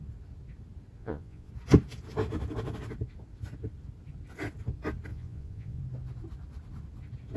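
Kitchen knife slicing soft crustless white bread on a plastic cutting board: faint scratchy cutting with a few light taps of the blade on the board, the sharpest about one and a half seconds in.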